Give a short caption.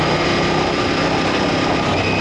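Royal Enfield Interceptor 650's parallel-twin engine running steadily under way, over a constant rush of road and wind noise.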